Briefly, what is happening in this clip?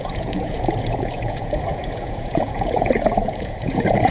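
Underwater bubbling and crackling through a diving camera's housing, with a few short hissing bursts of scuba regulator exhaust bubbles.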